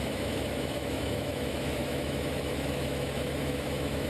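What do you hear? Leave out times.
The F4U Corsair's 18-cylinder radial engine and the airflow, heard from inside the cockpit in flight as a steady, loud drone.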